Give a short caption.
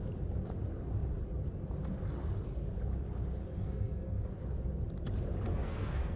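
Motorboat under way: its engine running and the hull rushing through the water.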